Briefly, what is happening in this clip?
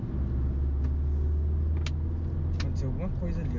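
Road and engine noise inside a moving car's cabin: a steady low drone, with a few faint clicks and rustles.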